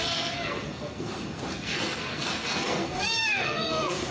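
A young kitten meowing twice: a short call at the start that falls away in pitch, then a louder call about three seconds in that rises and then drops.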